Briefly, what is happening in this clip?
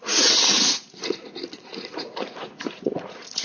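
Close-miked eating sounds of a person eating thick-sauced instant ramen noodles: steady wet chewing and crunching, broken by a few loud noodle slurps.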